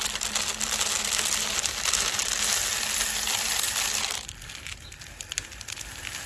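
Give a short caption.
Water from a tap pouring into a plastic soda bottle.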